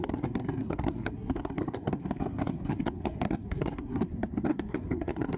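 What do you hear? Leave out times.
Aerial fireworks shells bursting in a dense, continuous barrage.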